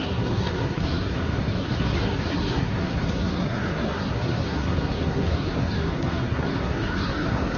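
Passenger train of about twenty coaches rolling past, a steady rumble and rush of wheels on rail, with short high chirps repeating throughout and a brief high tone about seven seconds in.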